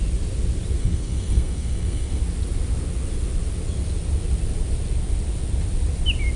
Soundscapes > Nature
Summer meadow - Houghton Lodge
The recorder was placed in the long light brown grass and you can hear insects chirping, a bird occasionally singing and a couple of fat pigeons fly over. About a minute in, the insects slow down with the noise and a gentle breeze runs over the recorder. It was hot, about 25 degrees C and very peaceful. Zoom H1e - clippy mics, slight low-cut.
ambience, birds, breeze, dry, field, field-recording, gardens, heatwave, hot, houghton, insects, lodge, meadow, nature, relaxing, summer, uk